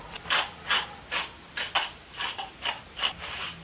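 Hairbrush strokes pulled through long hair, a quick brushing swish about twice a second.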